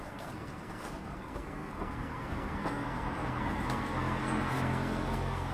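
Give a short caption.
Street traffic, with a road vehicle passing close by.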